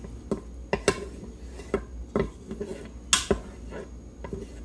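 Wooden spatula knocking and scraping against an Instant Pot's inner pot while stirring melting butter: irregular clicks, roughly one or two a second, the sharpest a little past halfway.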